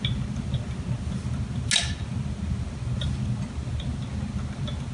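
Magnetic stirrer running with a low hum and faint, irregular light ticking, with one sharp click about two seconds in.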